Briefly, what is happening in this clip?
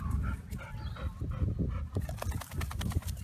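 A large long-haired dog rolling and wriggling on its back in bare soil and grass, its fur scraping and rustling against the ground. The dog gives drawn-out whines that rise and fall in pitch.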